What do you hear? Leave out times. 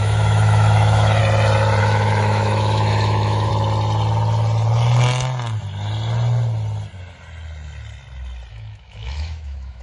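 Pickup truck engine revving hard as the truck spins its wheels through snow doing donuts.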